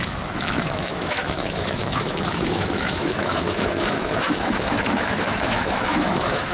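A steady gush of water washing down an enclosure and splashing onto its fabric.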